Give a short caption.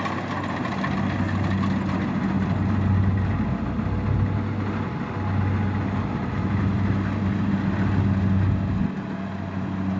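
Kubota DC70 combine harvester's diesel engine running steadily under load as the machine cuts and threshes rice.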